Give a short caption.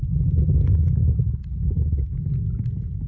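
Muffled underwater sound heard through a camera's housing on a scuba dive.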